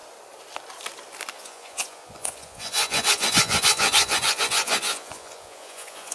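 A small camping hand saw cutting through a small log, with fast back-and-forth strokes, about five a second, for about two and a half seconds starting about two and a half seconds in. A few faint knocks come before the sawing starts.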